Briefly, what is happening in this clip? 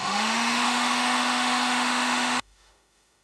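Electric heat gun switched on.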